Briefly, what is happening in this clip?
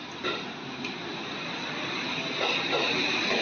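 Tokyo Metro 16000 series electric train pulling away from the platform, its running noise growing steadily louder.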